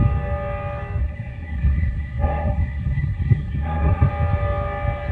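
Multi-chime horn of an approaching Metrolink commuter train sounding long, short, long: the end of the standard long-long-short-long grade-crossing warning.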